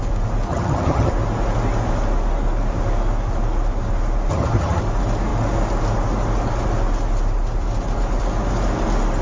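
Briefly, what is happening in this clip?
Steady, loud cabin drone of a Boeing 777-200ER airliner in cruise: the rumble of engines and airflow, heaviest in the deep bass. A few faint light clicks sit on top of it.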